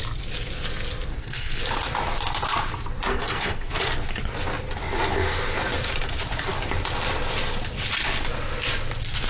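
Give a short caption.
Crinkling of packaging material.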